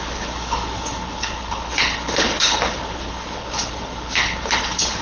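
Hair-cutting scissors snipping wet hair: short, sharp snips in two quick clusters, one about one and a half seconds in and another near the end.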